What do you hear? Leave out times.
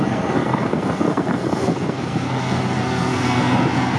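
Heavy diesel earthmoving machinery running: a Hitachi Zaxis 520 excavator working and swinging a bucket load over to a Komatsu HM400 articulated dump truck, a rough steady machine noise.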